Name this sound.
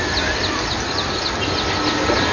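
bird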